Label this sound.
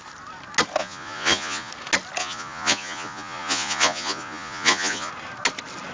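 ice chopping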